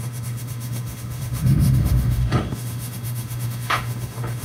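Yellow coloured pencil scribbling back and forth on paper, faint and scratchy, over a steady low hum. A soft low bump comes about two seconds in, and a couple of light ticks follow.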